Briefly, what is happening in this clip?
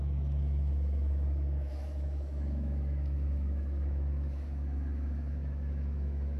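An engine running steadily at low revs: a deep, even drone that swells a little and eases off now and then.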